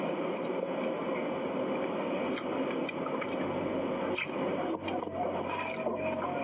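Steady rushing background noise with a few short mouth clicks and lip smacks from a person eating with her fingers and licking them.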